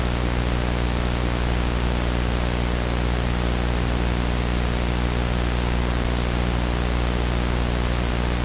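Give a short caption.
A steady hiss of static over a low electrical hum, with no change in level or pitch.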